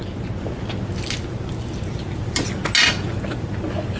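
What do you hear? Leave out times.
Close-miked mouth sounds of eating spicy instant noodles.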